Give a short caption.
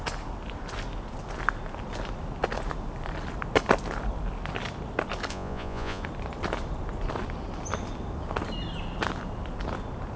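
Footsteps on a wet gravel path at a steady walking pace.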